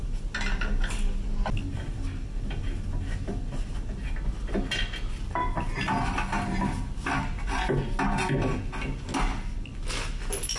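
Metal hand tools and brake parts clinking and clattering as a car's brake caliper is unbolted and its pads handled: irregular knocks and taps, sparse at first and busier from about four and a half seconds in.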